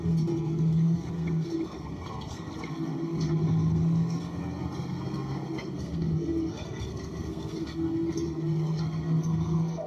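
Cummins Westport ISL G natural-gas engine and drivetrain of a New Flyer XN40 transit bus running under way, heard from inside the rear of the cabin: a steady low drone that swells and eases several times.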